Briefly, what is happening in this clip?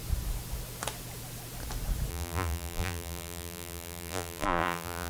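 Hard plastic trading-card cases clicking and knocking against each other and the table as they are handled and set down.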